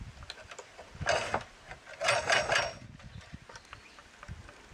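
Thin frame wire being threaded and pulled through the holes of a wooden beehive frame: two short scraping pulls, about a second in and about two seconds in, the second louder, among light clicks and ticks of the wire against the wood.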